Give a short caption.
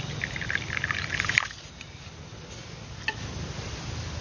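Coffee poured from a stainless steel thermos into a small ceramic cup.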